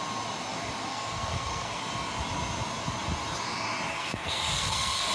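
Dog grooming dryer (blower) running steadily, a rushing of air with a faint whine as it blows on the dog's coat. A click comes about three and a half seconds in, after which the hiss sounds sharper.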